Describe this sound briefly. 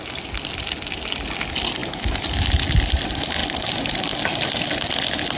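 Whole fish frying in sesame oil in a nonstick frying pan.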